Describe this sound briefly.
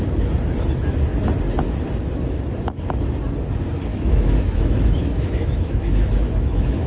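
New York City subway train running along the track, a loud steady low rumble with a few brief high squeaks scattered through it.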